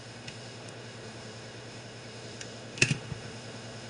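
Small handling clicks and ticks from a fishing hook and line being handled, the sharpest a single click about three seconds in, followed by a few fainter ticks, over a low steady hum.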